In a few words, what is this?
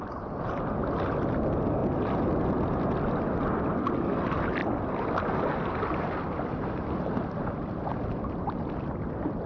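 wind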